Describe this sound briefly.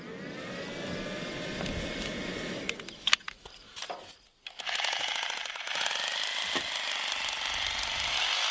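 Bosch corded rotary hammer drill running off a battery power station.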